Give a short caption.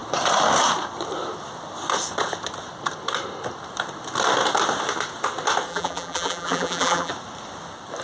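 Irregular rustling, crackling and knocking from objects being handled and moved, mixed with handling noise of the moving phone.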